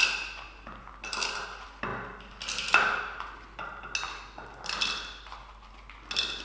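Chopped dry fruits and nuts clattering against plastic bowls as they are scooped and dropped by hand, a string of sharp little clatters with brief ringing.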